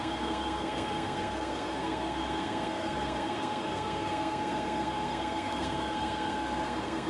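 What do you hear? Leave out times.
Steady whir of the International Space Station's cabin ventilation fans and equipment, holding several constant hum tones.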